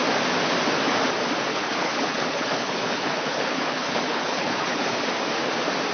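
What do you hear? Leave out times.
A steady rushing noise like running water from a stream, unbroken throughout.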